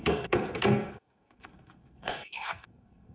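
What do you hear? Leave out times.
Small plastic parts clicking, snapping and rattling as a scale RC winch and its bumper mount are handled and fitted.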